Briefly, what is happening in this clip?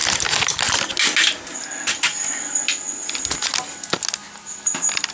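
Close handling noise on a phone's microphone.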